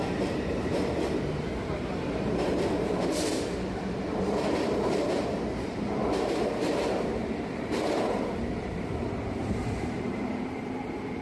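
Taipei Metro C301 subway train departing an underground station: running noise with several sharp bursts of wheel clatter as the cars pass the platform, fading after the last car has gone.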